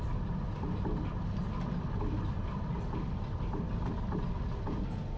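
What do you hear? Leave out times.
Belt-driven overhead lineshaft and lathe running steadily, a dense mechanical drone.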